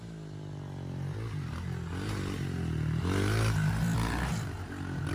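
Small GasGas pit bike engine revving up and down as the bike rides toward the microphone, growing steadily louder until it passes close by about three and a half seconds in.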